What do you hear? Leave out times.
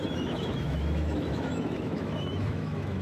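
Bulldozer's diesel engine running under load, a steady deep drone that dips briefly a few times.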